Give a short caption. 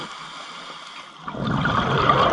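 Scuba diver breathing through a regulator underwater.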